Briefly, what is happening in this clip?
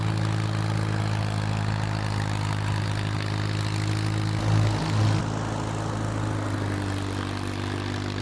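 1948 Farmall M tractor's four-cylinder engine running steadily under load while it pushes snow with its front loader, its pitch shifting a few times as the throttle and load change. A few brief clunks stand out along the way.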